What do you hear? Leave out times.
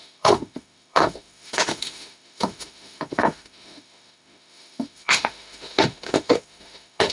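A series of sharp, irregular knocks and chopping strikes, about fifteen in all.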